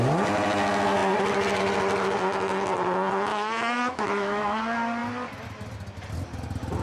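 Race-prepared VW Polo G40 1.4 hillclimb car launching from the start line: the engine revs shoot up, hold high as the car pulls away, then drop sharply on an upshift about three and a half seconds in and climb again. The sound then fades as the car moves off up the course.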